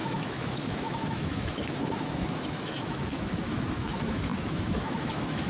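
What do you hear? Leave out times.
Outdoor ambience.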